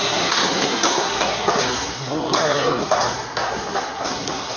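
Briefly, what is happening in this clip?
Table tennis rallies: the celluloid ball clicking off rubber-faced paddles and bouncing on the tabletop in quick alternation. The rallies come in several bursts with short pauses between, in a reverberant hall.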